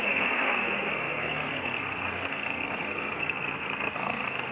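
Quad bike (ATV) engine running under throttle as it drives into a fast, swollen river, over a loud rush and splash of water. The sound jumps up sharply at the start.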